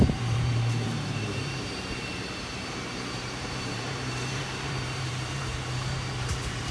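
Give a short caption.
Motorboat engine running with a steady drone.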